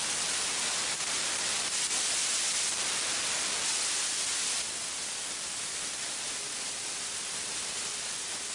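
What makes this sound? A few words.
hiss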